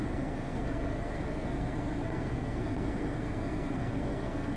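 Steady low rumble of a motor vehicle's engine running, heard close by.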